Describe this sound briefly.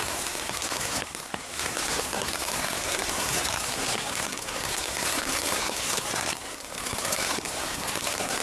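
Steady rain, with a dense ticking of drops on umbrellas and wet ground.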